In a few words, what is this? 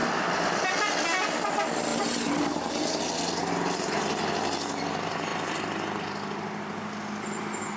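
truck exhaust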